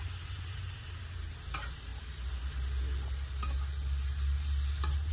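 Kimchi sizzling in hot oil in a wok while a metal spatula stirs it, with a few sharp scrapes and knocks of the spatula against the pan. A steady low hum runs underneath.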